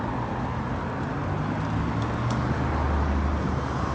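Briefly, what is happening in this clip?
Road traffic on a busy multi-lane city street.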